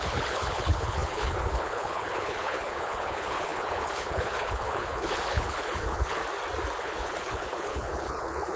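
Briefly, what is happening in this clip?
Shallow mountain stream flowing over a stony bed: a steady rushing of water.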